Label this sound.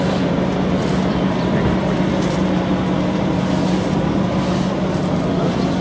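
engine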